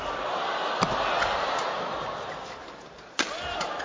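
Badminton rackets striking the shuttlecock in a fast doubles rally, with sharp hits about a second in and again near the end. Arena crowd noise swells and then fades between them.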